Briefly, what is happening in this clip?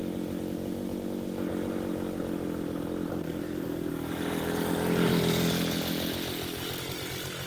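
Husqvarna 542RBS two-stroke backpack brush cutter running hard, its trimmer line slashing through thick grass.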